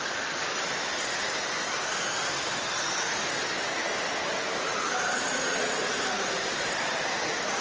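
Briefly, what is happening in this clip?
Several RC sprint cars with 13.5-turn brushless electric motors racing on a dirt oval.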